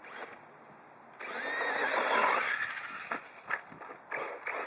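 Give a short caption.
Radio-controlled car driving in short runs.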